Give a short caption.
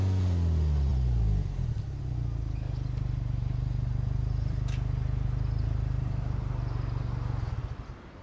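Subaru Legacy Touring Wagon 2.0GT's turbocharged EJ20 flat-four, heard at its twin tailpipes: idling.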